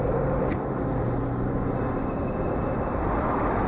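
Steady wind and road noise from a Zero SR electric motorcycle riding slowly between lanes of traffic, with a low steady hum underneath. One sharp click about three-quarters of a second in.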